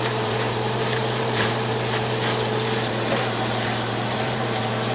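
Hot frying oil sizzling steadily, with scattered faint crackles, over a steady low hum.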